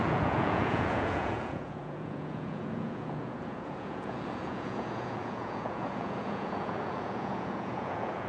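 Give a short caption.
Jet engine roar of Boeing 737 airliners with CFM56 turbofans.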